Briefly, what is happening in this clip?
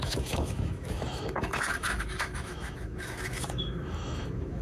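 Plastic DVD case being handled, set down and opened.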